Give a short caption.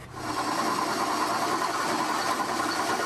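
Cordless drill running under load, boring holes out to half an inch. It runs in two steady stretches.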